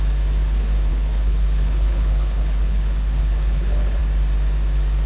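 A steady low hum with an even hiss over it, unchanging, with no speech.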